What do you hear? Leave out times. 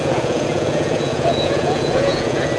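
Several small step-through motor scooters running at a slow parade pace, with voices around them.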